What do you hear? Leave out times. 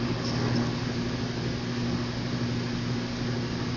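Steady low hum with an even hiss over it: room tone from a running appliance.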